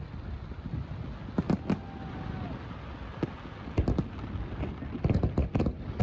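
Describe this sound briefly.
Aerial fireworks finale barrage: shells bursting in rapid, overlapping booms and crackles, with no letup between reports.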